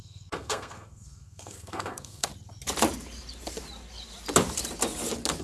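Coiled black polyethylene irrigation pipe being dragged and unrolled across a metal truck bed: rustling and scraping with a few sharp knocks, the loudest about two and a half and four seconds in, over a steady low hum.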